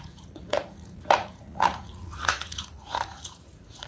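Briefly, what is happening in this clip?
Thick slate pencils being bitten and chewed close to the microphone.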